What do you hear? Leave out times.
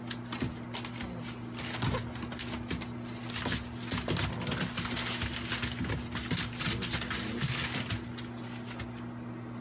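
Puppies scrambling and wrestling on newspaper-covered floor: irregular crinkling and rustling of paper and scratching of paws, over a steady low hum.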